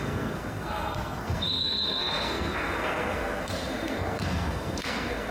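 Referee's whistle blown once for about a second, a shrill steady tone, followed by three sharp knocks about half a second apart: a volleyball bouncing on the hardwood gym floor.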